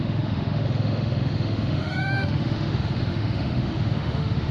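Steady low rumble, with one short squealing call from a macaque about two seconds in, its pitch rising slightly.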